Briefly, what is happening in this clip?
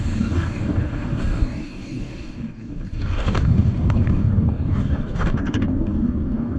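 Scuba regulators exhaling underwater.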